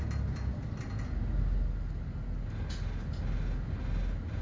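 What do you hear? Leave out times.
Interior of a Scania K94UB city bus on the move: a steady low engine and road rumble with a couple of sharp rattling clicks.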